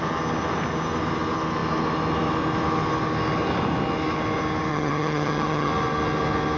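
Pit bike's YX 160cc single-cylinder four-stroke engine held near full throttle on a top-speed run, its pitch steady and high, with wind rushing over the helmet-mounted microphone.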